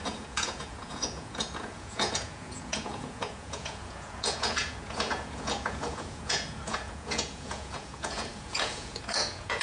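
A socket ratchet clicking in irregular spurts as cylinder head bolts are run in snug, not yet torqued. The clicks come thickest and loudest near the end.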